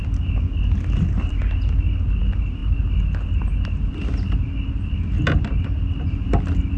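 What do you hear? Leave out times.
Insects chirping steadily in a fast, even pulse over a low steady rumble, with a few faint clicks.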